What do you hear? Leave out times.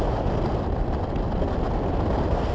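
Wind rushing over the microphone of a camera mounted on a hang glider in flight: a steady, low rush of airflow with no tones in it.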